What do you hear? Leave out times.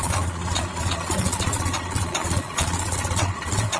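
Massey Ferguson 5245 DI three-cylinder diesel tractor engine running under load while pulling a loaded trolley, with an even, rapid pulsing beat.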